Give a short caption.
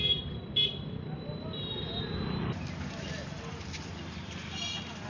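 Street traffic with several short vehicle horn toots.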